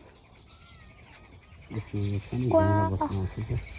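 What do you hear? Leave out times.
Steady, high-pitched chorus of insects chirring in grassland.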